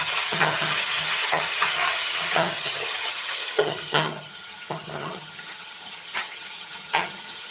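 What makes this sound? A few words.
frying food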